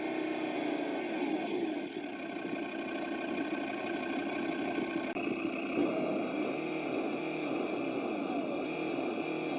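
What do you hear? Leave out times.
Simulated engine sound from an RC crawler's sound module, played through its onboard speaker and running continuously with small rises and falls in pitch as the throttle changes.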